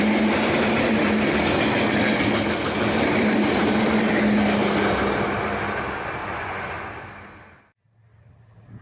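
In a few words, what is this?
freight train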